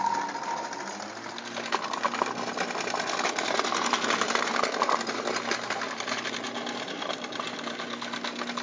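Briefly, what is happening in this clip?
Mamod model steam tractor running under live steam, its small single oscillating cylinder chuffing in a rapid, steady patter with a light mechanical rattle.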